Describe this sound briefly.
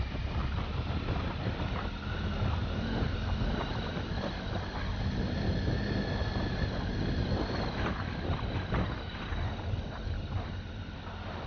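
Triumph Tiger XC motorcycle's three-cylinder engine running under way on a dirt track.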